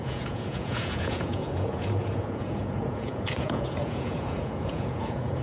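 Paper notepads being handled and laid on a wooden table: faint rustling of paper, with a couple of sharp clicks close together about three seconds in.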